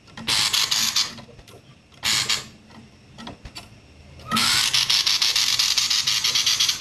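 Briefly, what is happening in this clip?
Female sirtu songbird giving a harsh, buzzing 'konslet' chatter, coarse like a kingfisher's call.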